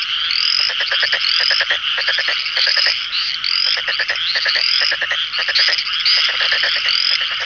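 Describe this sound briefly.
A dense frog chorus at a pond: steady trilling croaks.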